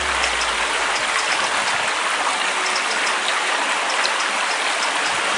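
Steady rushing of a small stream.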